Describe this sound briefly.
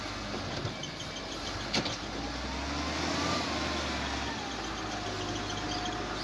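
XCMG LW300KN wheel loader's diesel engine running and revving up and down as it works its bucket, with a whine that rises and falls in pitch a few times. Occasional sharp knocks sound over it.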